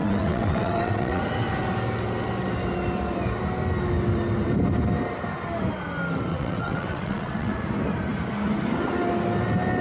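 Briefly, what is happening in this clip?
Caterpillar 990 wheel loader's V12 diesel engine revving up and down in long swells as the loader lifts, tips and digs.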